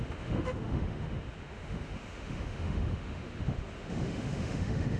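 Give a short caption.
Highway traffic passing.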